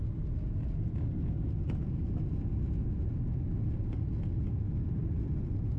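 Boeing 777-300 airliner taking off, heard from inside the economy cabin: the engines at takeoff power give a loud, steady low rumble, with a few faint clicks from the cabin.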